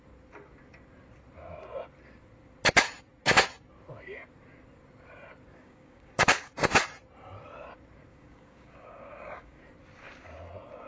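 Air-powered grease gun firing grease into a tractor's grease fitting: two pairs of short, sharp air bursts, the shots in each pair about half a second apart and the pairs about three seconds apart.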